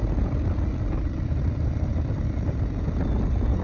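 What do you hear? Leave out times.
Steady low rumble of a vehicle running along without a break.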